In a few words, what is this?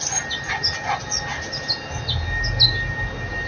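dog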